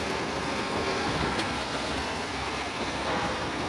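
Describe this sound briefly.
Scrap-processing conveyor line running, carrying cracked engine scrap past an overhead magnetic separator drum: a steady, even mechanical noise with no single knocks standing out.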